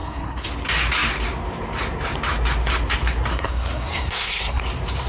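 Makita cordless drill being handled while a bit is changed in its chuck, ready to drill a pilot hole: light clicks and ticks, then a short rasping burst about four seconds in and a sharp click just after.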